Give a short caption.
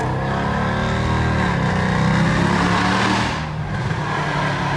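Mercedes C63 AMG's 6.2-litre V8 through an Agency Power aftermarket exhaust, heard from inside the cabin while accelerating hard through a tunnel.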